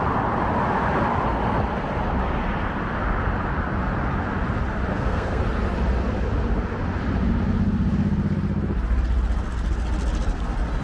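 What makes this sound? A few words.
road traffic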